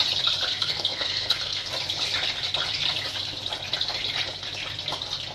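Peeled boiled eggs frying in hot mustard oil in an iron kadhai: a steady sizzle with crackling spatter, easing slightly near the end.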